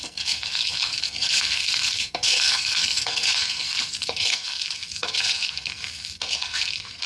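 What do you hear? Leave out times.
Cornflakes being stirred with a metal spoon in a bowl with chopped vegetables and chana: a dense crackling crunch of the flakes with the spoon clicking and scraping against the bowl.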